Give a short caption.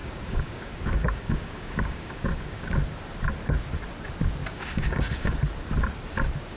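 Footsteps walking on a dirt path covered in dry leaves, picked up by a body-worn camera: soft thuds in a steady walking rhythm, with light rustling and small clicks.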